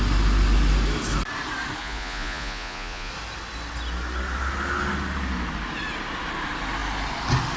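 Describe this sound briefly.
Town street traffic: cars and heavier vehicles passing.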